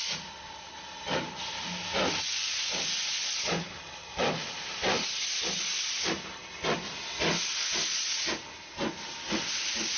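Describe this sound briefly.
Ivatt class 2MT 2-6-2 tank steam locomotive pulling away with its train.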